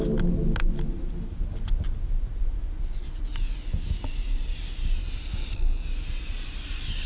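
Factory screen protector film being peeled off the Nexus 5's glass front by hand: a few light clicks of fingertips working at the film's edge, then a faint hiss as the film lifts away over the later seconds.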